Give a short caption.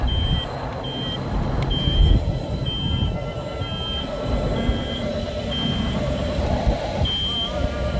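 Toy-scale RC Volvo EC160E excavator driving on its tracks over asphalt, its electric motors whining up and down as it moves.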